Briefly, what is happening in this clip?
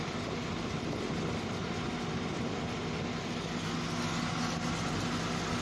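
Asphalt paver's diesel engine running steadily at close range, with a few light knocks.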